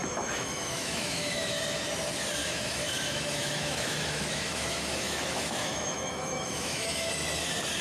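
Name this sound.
paper cutter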